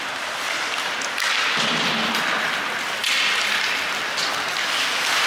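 Ice hockey play on a rink: a steady wash of scraping skates that swells a few times, with a few sharp knocks of sticks and puck.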